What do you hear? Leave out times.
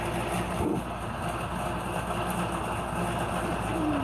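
Steady machine-like background hum.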